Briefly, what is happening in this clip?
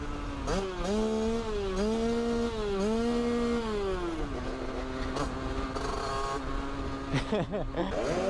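Two-stroke Beta Track moped engine with a 70 cc top-end kit, a Most expansion exhaust and a 21 mm Dellorto carburettor, ridden hard. The engine note climbs and drops back again and again as the rider works the throttle and gears.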